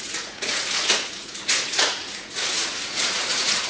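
Clear plastic packet being torn open and crinkled by hand: irregular crackly rustling in uneven spurts, with a sharp rip right at the start.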